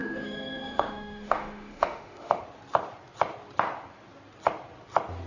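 Kitchen knife chopping on a cutting board: a slow, uneven series of single chops, about two a second.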